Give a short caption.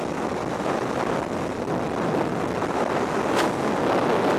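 Freefall wind rushing over the camera's microphone during a skydive: a loud, steady roar with brief, sharper gusts now and then.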